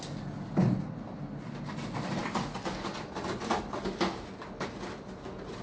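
A British Shorthair cat lands with a thump about half a second in, then rakes its claws over a curved scratching board in quick, repeated scratchy strokes.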